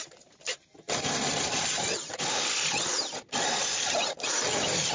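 Erbauer electric drill boring into a metal plate. A few clicks, then about a second in the drill starts and runs loud with a grinding cutting noise, stopping briefly three times before it runs on to the end.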